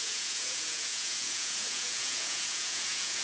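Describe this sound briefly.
Raw chicken strips sizzling in hot olive oil in a skillet.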